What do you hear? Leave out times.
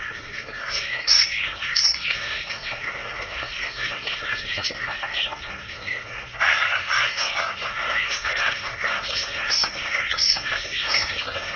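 Muscovy ducklings peeping as a flock: a dense, unbroken run of short high peeps, with clearer, higher single peeps standing out now and then.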